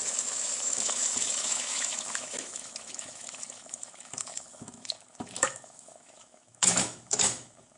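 Boiling water poured into a pot of seared meat and onions, hissing and splashing for about three seconds before fading away. After that come a few sharp knocks against the pot, the loudest two close together near the end.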